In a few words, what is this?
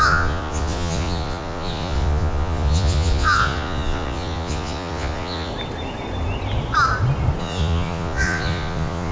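bird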